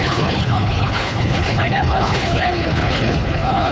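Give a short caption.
Voices talking and calling out in short bursts over a steady low rumble.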